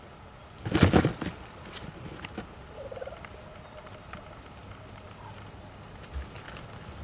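Wild turkey tom gobbling once, a loud rapid rattling call about half a second in, followed a couple of seconds later by a short, softer wavering call.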